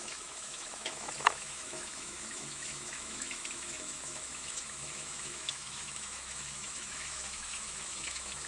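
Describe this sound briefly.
Kitchen tap running into a bowl of fresh butter in a steel sink while hands knead it, washing the buttermilk out of the butter. There are a few sharp knocks.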